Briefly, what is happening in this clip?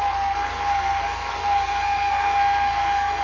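Roofing truck's hydraulic boom and engine running, a steady high whine over a mechanical hiss as the boom moves a pallet of shingles.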